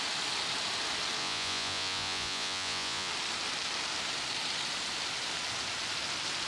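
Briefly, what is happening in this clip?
Heavy rain falling steadily.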